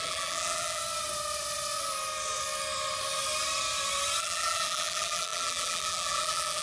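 Small remote-control quadcopter's motors and propellers whining steadily in flight, the pitch wavering slightly up and down as the throttle changes.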